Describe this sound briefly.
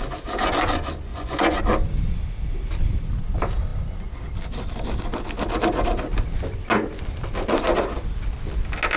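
Knife blade sawing and scraping through a whole bluegill on a plastic cutting board: repeated rasping strokes in short runs, with two sharp knocks along the way.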